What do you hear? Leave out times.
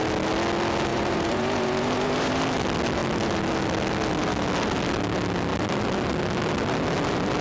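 Race car engine heard from the cockpit at race pace, loud throughout.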